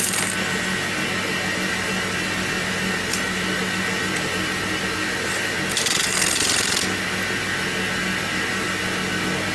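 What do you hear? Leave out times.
Small metal lathe running steadily with a motor hum while a hand-held tool is worked against a thin rod in its chuck, cutting a new worm shaft. Two short scraping bursts stand out.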